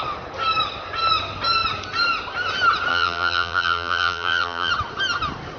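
A gull giving its long call: a run of repeated yelping calls that start at about two a second, quicken to about three a second, and stop a little before the end.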